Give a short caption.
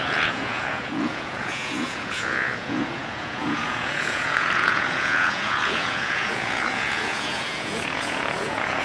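Several enduro dirt-bike engines revving as riders climb a hillside track, the buzz swelling and fading as each bike passes in turn.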